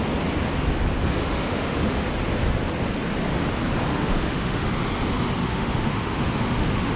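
Waterfall pouring into a pool: a loud, steady rush of falling water.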